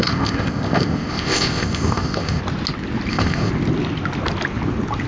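Water lapping around a kayak with light wind, plus small clicks and handling noises from a spinning rod and reel being cast. There is a brief hiss about one and a half seconds in and a sharp click near three seconds in.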